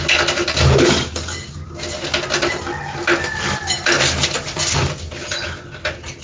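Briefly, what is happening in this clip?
Irregular clicking and ticking of a white pigeon pecking seed from a seed bowl, with a few soft budgie chirps.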